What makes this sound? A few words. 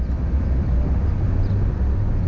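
car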